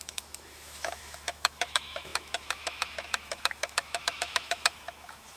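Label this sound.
spoon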